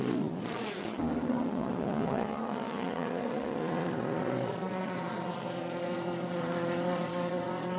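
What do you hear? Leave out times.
Race car engines being driven hard through a corner one after another, rising in pitch under acceleration and dropping sharply on lifts and downshifts, several times over.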